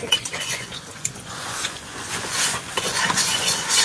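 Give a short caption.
Metal cooking utensils clinking and scraping against pots and dishes.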